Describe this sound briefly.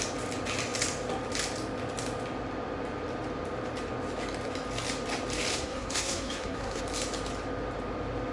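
Kitchen scissors snipping cabbage leaves, a string of short, irregular cuts, over a steady faint hum.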